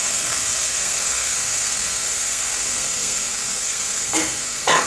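Boiled, drained vegetables sizzling in hot oil in a kadai on high flame: a steady hiss that eases slightly as the wet vegetables settle. Two short knocks come near the end.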